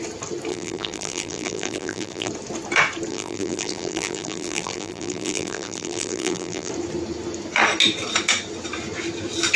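Kitchen scissors snipping small chilies, giving a few sharp metal clicks: one about two and a half seconds in, then a cluster between seven and a half and nine and a half seconds in. A faint steady hum runs underneath.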